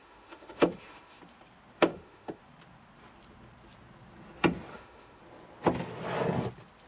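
Several sharp knocks on wooden boards, a second or two apart, then a short scraping rustle near the end.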